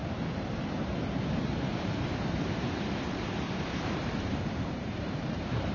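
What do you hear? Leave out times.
Ocean surf washing onto the shore as a steady rushing noise that swells and eases now and then.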